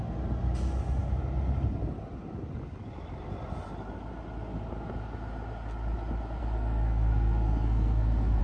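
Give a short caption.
Caterpillar 3406B diesel engine of a 1984 Ford CL9000 cabover semi tractor running as the truck drives in and maneuvers.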